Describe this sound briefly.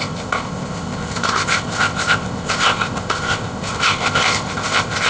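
A spatula scraping the inside of a frying pan in many short, quick strokes, with two brief pauses, as it clears away cabbage pancake that has stuck to the pan.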